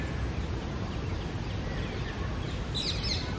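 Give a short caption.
Indian peacock calling.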